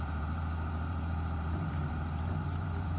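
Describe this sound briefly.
Cat 330B excavator's diesel engine idling low.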